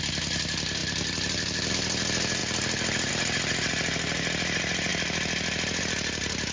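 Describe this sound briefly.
Homemade three-cylinder compressed-air engine driving a lawnmower-based cart, running in a rapid stream of pulses.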